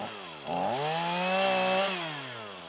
Sound effects > Other mechanisms, engines, machines
Small Chainsaw 2
A small chainsaw cutting down overgrown bushes. Rode NTG-3 (with Rycote fuzzy) into Sound Devices MixPre6. Recorded June 2nd, 2025, in Northern Illinois.
chainsaw, firewood, lumberjack, tree